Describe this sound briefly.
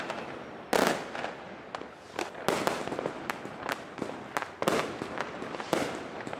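Fireworks and firecrackers going off continuously: a dense, unbroken run of bangs and crackles.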